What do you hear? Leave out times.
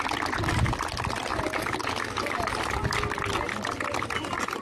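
A crowd applauding, many hands clapping together, with scattered voices underneath.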